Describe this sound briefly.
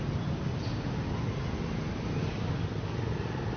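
Steady outdoor background noise: a low rumble under an even hiss, with no distinct event standing out.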